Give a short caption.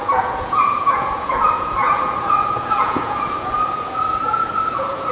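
Russian hounds in full cry: several hound voices baying and yelping at once, overlapping long drawn-out notes and shorter yelps. This is the hounds giving tongue while running a hare's scent trail.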